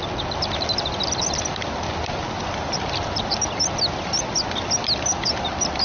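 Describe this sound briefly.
Small songbirds twittering: clusters of rapid, high chirps that come and go, over a steady faint hum, with scattered sharp clicks.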